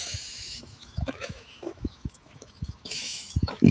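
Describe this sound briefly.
A man's heavy, laboured breathing as he walks in pain.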